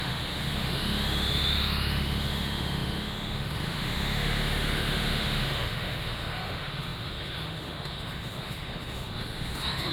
Aiwu Rd., Hemei Township - Walking through the traditional market
Walking through the traditional market, Traffic sound, Vendors
Changhua County, Taiwan